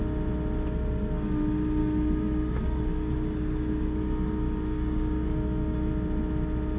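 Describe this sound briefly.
Volvo EC60E mini excavator's diesel engine running steadily under load, heard from the operator's cab.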